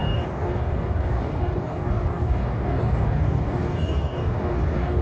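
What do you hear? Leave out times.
Steady low rumble of vehicle engines and traffic.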